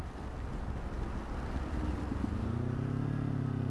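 Motorcycle running on the road with heavy wind rumble on the microphone. About two and a half seconds in, the engine note comes through clearly and rises, then falls in pitch.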